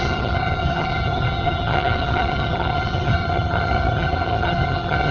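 Electric commuter train standing at a station platform with its doors open: a steady electrical whine in two tones, the higher one pulsing at a regular beat. There are a few low thumps, the loudest about four and a half seconds in.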